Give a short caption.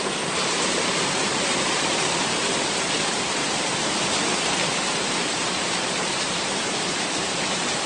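Heavy-rain floodwater jetting up and cascading over concrete steps and channels in a steady rush.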